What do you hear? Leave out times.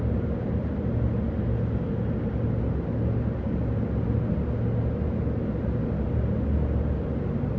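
Cabin sound of a Bombardier B-series electric multiple unit running: a steady rumble of wheels on track.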